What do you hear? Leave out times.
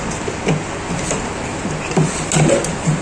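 Light clicks and taps of wires and plastic connectors being handled and plugged together on a table.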